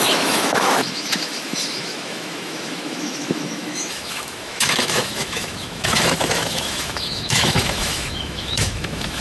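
A digging hoe chopping into hard soil: four sharp strikes in the second half, roughly one every second and a half.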